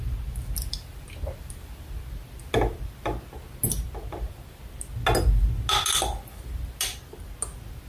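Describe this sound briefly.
A metal spoon clinking and scraping against glass as mashed fruit is spooned from a glass cup into a glass bottle: scattered light clicks and taps.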